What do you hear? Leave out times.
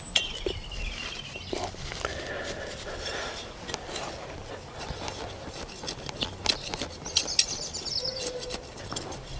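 A garden trowel and hands working soil while seedlings are planted out: scattered light scrapes, clicks and knocks throughout. Birds chirp briefly a few times in the background.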